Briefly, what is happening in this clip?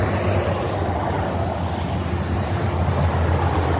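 Steady road traffic noise: cars and trucks passing on a highway, a continuous low rumble with tyre hiss and no single event standing out.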